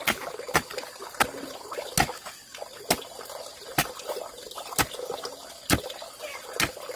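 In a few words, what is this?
wood knocking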